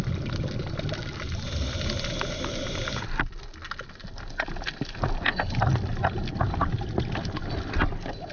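Underwater ambience over a shallow rocky reef: a low rumble of moving water with many scattered sharp clicks and crackles. A hiss is heard over it early on and cuts off suddenly about three seconds in.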